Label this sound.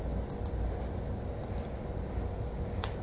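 computer mouse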